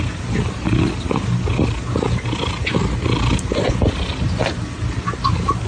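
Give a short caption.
Siamese cat purring close to the microphone: a low, steady rumble, with scattered soft clicks and rustles of fur and handling against the phone.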